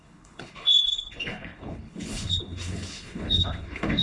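Small jack under a rear wheel being worked to push the wheel up against the suspension, giving a few short high squeaks with brief rustling noises between them.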